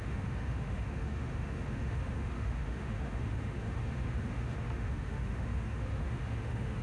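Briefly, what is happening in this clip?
Steady low rumble of cabin noise inside a Boeing 717 on approach: the engine and airflow noise of its two rear-mounted Rolls-Royce BR715 turbofans and the air rushing past the fuselage, with a faint steady hum.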